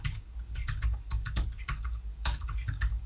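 Typing on a computer keyboard: a quick, irregular run of key clicks as an email address is entered.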